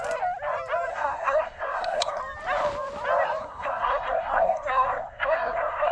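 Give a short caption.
A pack of rabbit dogs baying and howling together as they run a rabbit on the scent, many voices overlapping.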